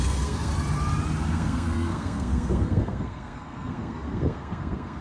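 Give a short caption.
A motor vehicle passing on the road alongside.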